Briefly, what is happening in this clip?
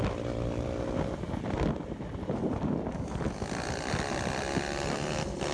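Wind buffeting the microphone on a moving motorcycle, mixed with a small motorcycle engine running under way.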